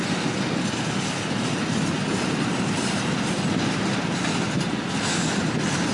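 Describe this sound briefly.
Open-top hopper cars of a CSX freight train rolling past.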